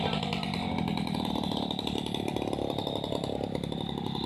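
Small petrol engine running steadily with a fast, even pulsing beat.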